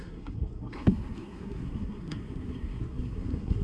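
Low, uneven rumble of wind on the microphone as the kayak sits on open water, with one light knock about a second in.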